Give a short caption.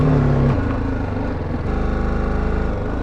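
BMW G310GS's single-cylinder engine pulling steadily under load up a sandy dirt track.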